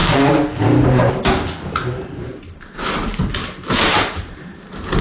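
A large cardboard box thumps down on a wooden table. Then comes a run of scratchy cuts and tears as a blade slices through the packing tape along the top of the box.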